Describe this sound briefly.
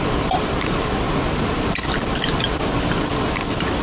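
A clear drink poured from a glass bottle into a glass of ice: quiet trickling and dripping, with a few sharp clinks of glass and ice.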